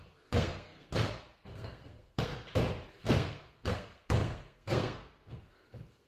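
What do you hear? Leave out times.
Fists punching a freestanding reflex punching ball on a springy stem: sharp thudding hits in quick bursts of two to four.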